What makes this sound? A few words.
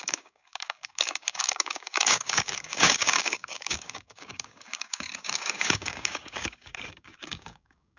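wrapper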